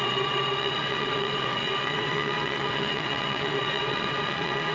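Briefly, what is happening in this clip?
Antonio Carraro 10400 TTR tractor's diesel engine running steadily under load, heard from inside the cab while it drives a BCS Rotex NT R6 mower through grass. A steady whine from the mower's drive sits over the engine drone.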